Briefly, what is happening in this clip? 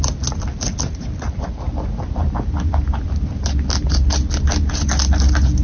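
Two rabbits chewing lettuce and other leafy greens, heard as quick, crisp crunching clicks.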